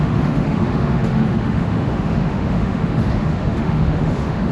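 CAF Urbos tram giving off a steady low hum and rumble beside the platform, even throughout with no rise or fall.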